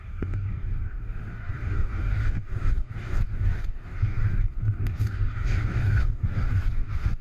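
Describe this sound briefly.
Skis scraping and chattering over hard mogul snow in rapid, irregular hits, with wind buffeting a camera worn by the skier as a steady low rumble.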